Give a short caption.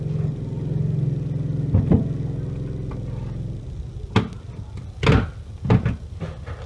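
Plastic retaining clips of an Asus X453 laptop's keyboard top case snapping loose as the case is pried apart: a string of separate sharp clicks and snaps at uneven intervals.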